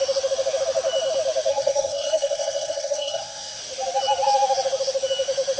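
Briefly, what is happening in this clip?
Owls calling.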